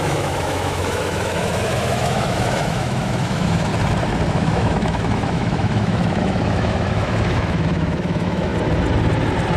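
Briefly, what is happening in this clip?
AH-64D Apache Longbow attack helicopter flying low overhead: loud, continuous rotor and twin turboshaft engine noise.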